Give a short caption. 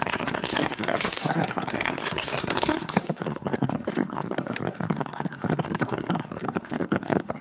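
Strings of firecrackers going off inside layers of jello in an aquarium: a dense, continuous crackle of rapid small bangs.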